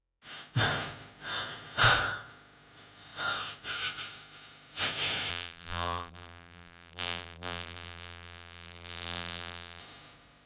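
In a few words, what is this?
breathing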